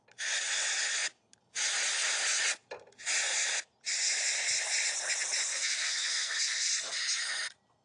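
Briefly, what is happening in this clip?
Compressed-air blow gun hissing in five bursts, the last one the longest, as it blows sitting water and debris out of a brass pressure washer pump manifold's seal bores into a shop towel.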